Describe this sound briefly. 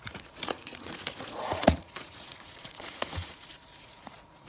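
Cardboard trading-card hobby box being handled and its lid flap torn open: scattered crinkling, tapping and tearing of cardboard, with foil card packs rustling.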